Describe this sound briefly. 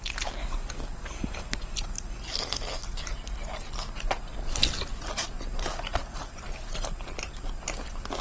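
Close-miked biting and chewing of fried chicken fingers and Texas toast.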